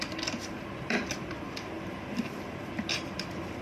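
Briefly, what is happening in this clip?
Origami paper being folded and creased by hand: scattered soft crinkles and taps.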